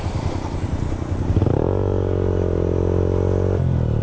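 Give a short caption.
Yamaha MT-15's 155 cc single-cylinder engine running on the move.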